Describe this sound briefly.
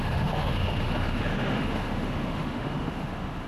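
A motor vehicle passing close by.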